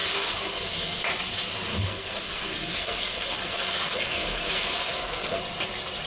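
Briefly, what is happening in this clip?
Pieces of boiled marlin meat frying in oil in a pan.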